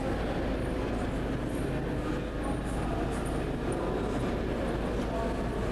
ESAD, Caldas da Rainha, Portugal - 1º place
inside the building on the first floor with balcony
stereophonic pickup
28 February 2014, 14:00